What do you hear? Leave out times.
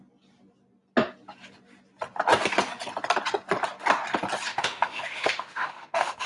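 Cardboard trading-card blaster box being torn open, with its packaging and card packs crinkling and rustling. A few faint ticks.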